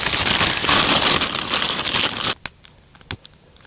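Dry material being crumpled and rustled while a campfire is being lit, a dense crinkling that stops suddenly about two and a half seconds in. A few separate sharp clicks follow.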